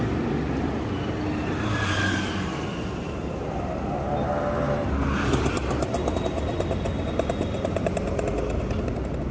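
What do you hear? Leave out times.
City road traffic: a steady stream of cars and motorcycles, with several vehicles passing close at intervals.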